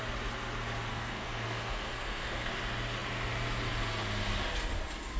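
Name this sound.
wheel loader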